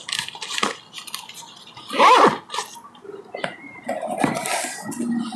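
Small knife slicing cherry tomatoes on a plastic plate: faint soft cuts and light clicks of the blade against the plate, with one brief louder sound about one and a half seconds in.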